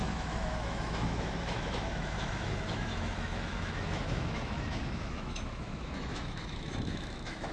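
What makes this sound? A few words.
tractor engine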